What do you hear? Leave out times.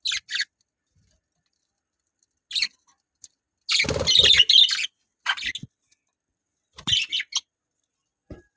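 A flock of budgerigars chirping and chattering in short, irregular bursts with quiet gaps between.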